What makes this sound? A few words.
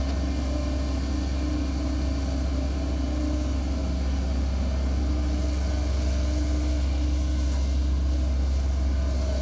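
excavator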